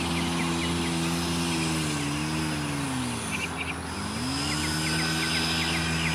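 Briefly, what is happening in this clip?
An engine running steadily.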